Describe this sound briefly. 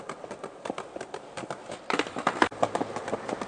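A skateboard being flipped and slid along a wooden-slatted bench ledge during darkslide attempts. Its wheels roll over the paving stones and the board scrapes on the wood, with sharp clacks and slaps as it hits the ledge and the ground, coming in several bursts with quieter gaps between.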